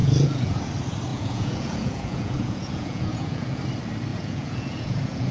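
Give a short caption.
Steady low rumble of road traffic and vehicle engines.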